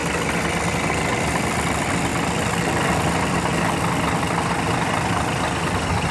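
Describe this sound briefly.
Scania coach's rear-mounted diesel engine idling steadily, growing louder as the rear of the bus is approached.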